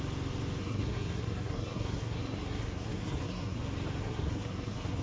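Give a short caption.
Helicopter in flight: a steady, loud drone of engine and rotor that holds level the whole time.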